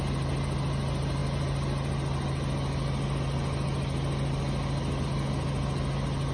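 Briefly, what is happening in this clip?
Robinson R44 Raven II helicopter in flight, heard from inside the cabin: the steady drone of its Lycoming six-cylinder engine and rotors, with a strong low hum and a rushing noise over it that never changes.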